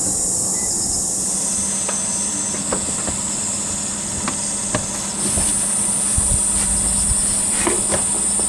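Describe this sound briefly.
Insects chirring steadily in a high pitch, with a few light knocks here and there.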